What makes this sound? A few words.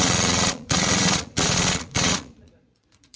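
impact wrench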